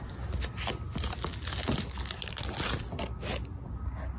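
Plastic photo-album sleeves crinkling and crackling as a page is turned: a flurry of sharp crackles lasting about three seconds.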